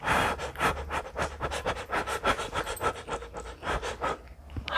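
Close-up eating sounds over whole roast chicken: the meat being torn apart by hand and chewed. It comes as a rapid, irregular run of small smacks and crackles that eases off near the end.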